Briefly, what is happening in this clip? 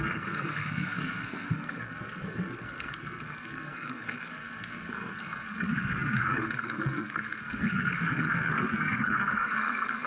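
Underwater ambience from a diver's camera.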